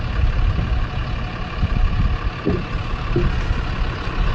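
Truck engine idling with a steady low rumble; it is most likely the fish-stocking truck.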